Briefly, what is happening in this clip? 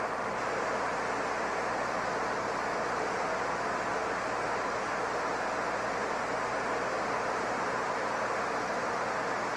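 Supersonic wind tunnel running at about Mach 1.7: a loud, steady rush of air that starts abruptly as the flow comes on and holds without change.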